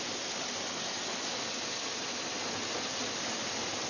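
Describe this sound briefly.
Cab noise of steam locomotive 498.104 running: a steady wash of running gear and rail noise with steam hissing.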